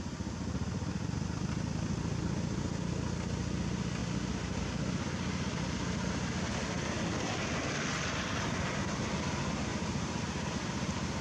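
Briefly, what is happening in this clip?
Road traffic running steadily.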